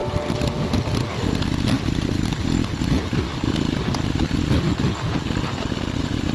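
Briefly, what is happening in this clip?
Polaris Sportsman ATV engine running under load as it tows a small trailer.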